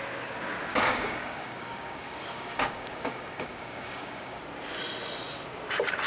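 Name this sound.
room ambience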